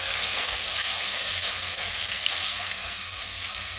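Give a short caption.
Sliced onions frying in hot oil in a kadai, a steady sizzle, stirred now and then with a silicone spatula.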